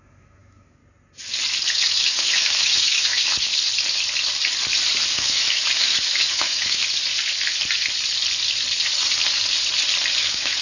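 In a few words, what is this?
frying food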